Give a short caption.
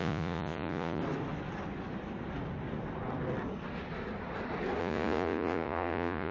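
Fighter jet flying overhead.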